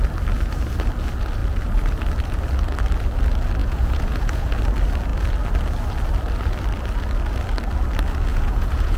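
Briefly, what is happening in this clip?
Steady rain falling, with scattered drops ticking, over a constant low rumble.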